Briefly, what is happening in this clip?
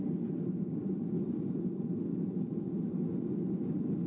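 Boeing 737-400 airliner's CFM56-3 turbofan engines during take-off, heard from inside the cabin as a steady, loud, low drone that does not change.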